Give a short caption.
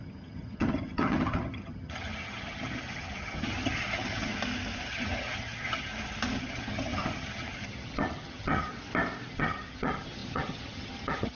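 Food sizzling in a pan.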